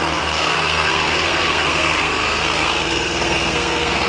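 Tractor diesel engine running steadily, with a fast, even throb.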